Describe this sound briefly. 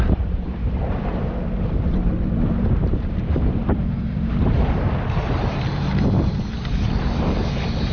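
Sea-Doo GTI jet ski's engine running steadily under way, with wind buffeting the microphone and water rushing and splashing along the hull.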